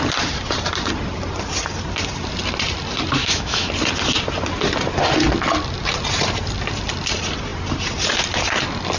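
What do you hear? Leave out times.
Photocards being handled and slid into the plastic pockets of a collecting binder's pages: scattered short crinkles of plastic and light taps and clicks.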